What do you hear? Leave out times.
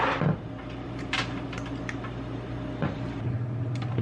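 Metal spring-release cookie scoop working dough onto a stainless-steel baking sheet.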